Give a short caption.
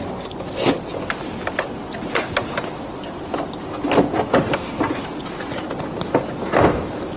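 Plastic radiator cooling fan assembly being worked down into place between the radiator, wiring harness and hose, making irregular scraping, rubbing and knocking sounds with scattered clicks.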